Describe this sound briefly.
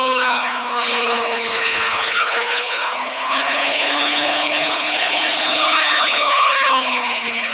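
Mailtank electric wood router running at full speed and cutting along a wooden board: a loud, steady high motor whine over the noise of the bit in the wood.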